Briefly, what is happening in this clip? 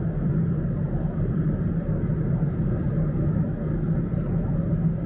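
Steady cabin noise of an airliner at cruise.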